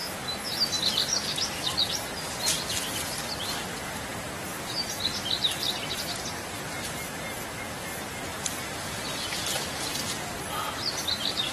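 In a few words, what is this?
bird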